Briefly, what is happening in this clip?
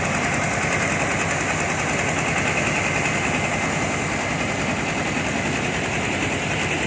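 Engine of a mobile rice mill running steadily while it mills.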